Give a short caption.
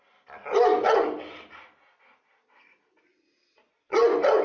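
Pit bull-type guard dog barking loud, deep barks in short volleys.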